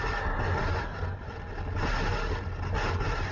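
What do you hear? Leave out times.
Motorcycle engine running at a steady road speed under heavy wind buffeting on the microphone, with road noise. The loudness rises and falls in gusts.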